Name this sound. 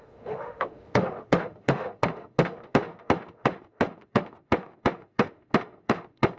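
hammer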